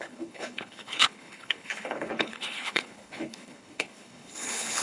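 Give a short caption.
Model railway train running on sectional track: a model tank locomotive's motor and its wagons' wheels make irregular clicks over rail joints and points.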